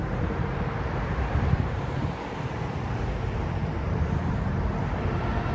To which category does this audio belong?
Sound effects > Vehicles